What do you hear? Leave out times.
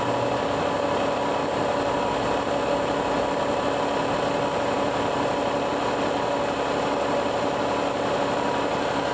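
Mercedes-Benz OM471 inline-six diesel engine running steadily at idle, about 700 rpm.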